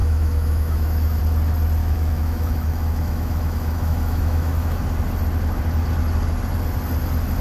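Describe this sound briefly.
Inside the cab of a 2004 Blue Bird 3800 school bus at cruising speed: its International DT466E straight-six turbo diesel runs steadily under a deep, continuous drone, mixed with road noise.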